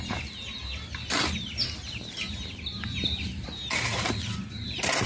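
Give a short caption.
Long-handled hoe scraping and chopping loose soil into a planting pit.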